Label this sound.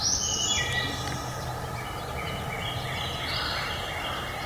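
wild turkey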